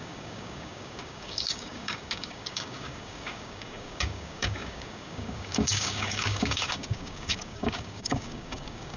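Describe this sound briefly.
Snap-off utility knife blade scraping paint off a machined face of a painted tailstock casting, heard as scattered short scrapes and clicks.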